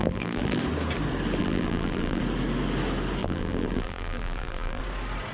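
A four-wheel-drive vehicle driving over a rough dirt track: engine and tyre noise with scattered knocks and rattles. The sound changes abruptly about three and a half seconds in.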